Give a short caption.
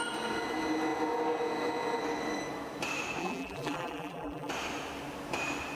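Metal fabrication shop machinery.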